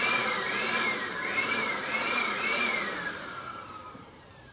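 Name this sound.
electric blower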